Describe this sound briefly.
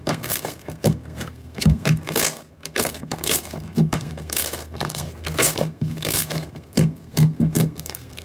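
Thick purple slime being squeezed, folded and stretched by hand, giving off a dense, irregular run of sticky crackles and pops.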